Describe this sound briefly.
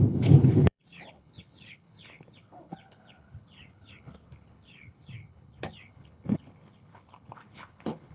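A golok (machete) blade struck down several times on a nail laid across a steel anvil: sharp metal strikes.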